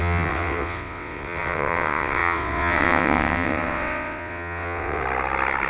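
Goblin 700 radio-controlled helicopter in flight, its rotor blades and drive making a pitched drone that bends up and down as it manoeuvres, loudest about two and a half seconds in.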